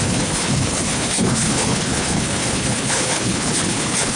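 Pencil sketching on paper: faint, short scratching strokes that come in brief groups.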